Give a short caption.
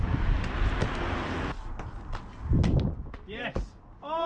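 Parkour landings on brick walls.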